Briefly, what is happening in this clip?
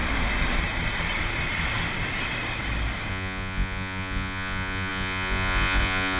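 Electric locomotive hauling a container freight train past at close range.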